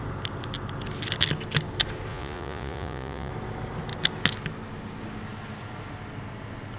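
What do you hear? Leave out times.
Mercedes-Benz Citaro C2 city bus engine idling with a steady low hum while the bus stands still, with scattered sharp clicks on top at irregular intervals.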